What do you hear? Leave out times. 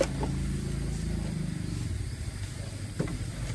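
A motor running steadily with a low hum, with a few light knocks or clicks.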